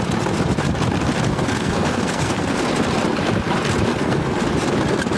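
The Tornado wooden roller coaster's train running along its wooden track, a loud continuous rumble heard from the back seat, with heavy wind buffeting the microphone.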